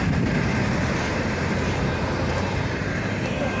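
Steady road traffic noise, an even hiss that eases slightly over the few seconds.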